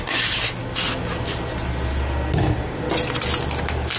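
Clicks and knocks of a plastic adobo seasoning shaker being handled and set down after seasoning the beans: a few sharp clicks at the start and a loud knock about two and a half seconds in, over a steady low hum.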